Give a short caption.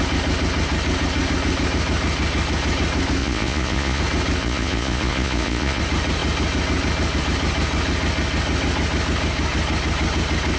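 Yamaha V-Max 1200 liquid-cooled V4 engine running on its freshly changed oil and filter.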